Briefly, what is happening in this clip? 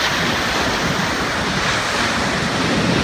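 Ocean surf breaking and washing up the beach, a steady rushing hiss, with wind buffeting the microphone.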